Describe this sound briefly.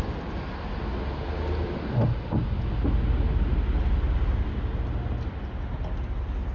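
Pickup truck engine running slowly as it tows a rotted hay bale on a tow strap over rough grass, a steady low rumble. Several sharp knocks and clunks come through it.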